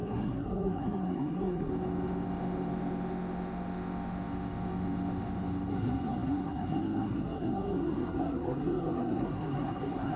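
A loud, steady drone of several held tones over a dense low rumble, from an experimental sound-art track.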